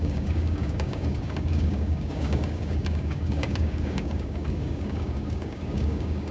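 Train running noise heard from on board: a steady low rumble with scattered sharp clicks and knocks.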